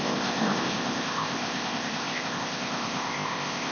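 Small waves breaking and washing up the sand: a steady hiss of surf.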